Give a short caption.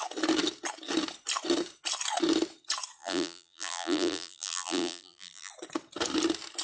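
Ice being crunched and chewed close to the microphone.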